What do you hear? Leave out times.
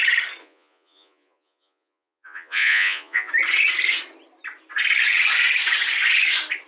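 A flock of Japanese quail calling together in a pen, a dense, harsh chatter of many birds.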